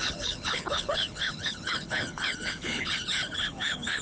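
Birds chirping rapidly, a dense run of high-pitched, warbling up-and-down calls, several a second.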